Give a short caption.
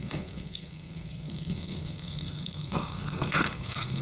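Dry grass kindling crackling as a fire catches in the firebox of a mud-built clay stove, with rustling from the hand pushing it in and sharp snaps now and then.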